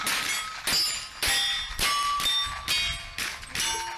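Rapid string of rimfire rifle shots, each followed by the ring of a struck steel plate target, about eight in quick succession at roughly two a second, each plate ringing at its own pitch.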